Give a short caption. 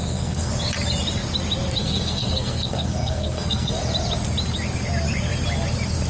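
Birds chirping and calling over a steady low outdoor hum.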